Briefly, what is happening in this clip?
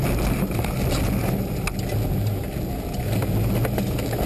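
Mitsubishi 4x4's engine running under load over a rough, muddy track, heard loud from inside the cab, with constant knocks and clatter from the body and suspension.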